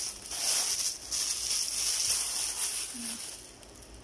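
Plastic wrapping crinkling and rustling as a shoe is pulled out of it, dying away near the end.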